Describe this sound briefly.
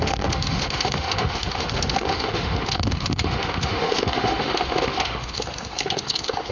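Steady rain falling on a patio, a dense patter of drops with no break.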